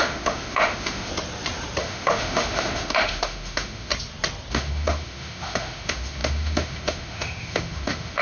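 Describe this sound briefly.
A long knife chopping rapidly on a round wooden chopping block, mincing a yellow root into small pieces: a steady run of sharp knocks with a few louder strikes.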